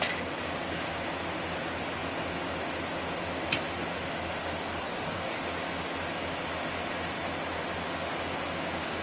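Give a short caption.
Exploration drilling rig running steadily while it drills, a constant engine drone and machine noise.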